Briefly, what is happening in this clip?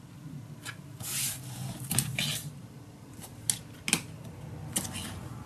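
Tape being pulled off a roll and pressed down along the edges of chipboard on cardstock, with short, sharp crackles and clicks as it is unrolled, handled and cut at the corners.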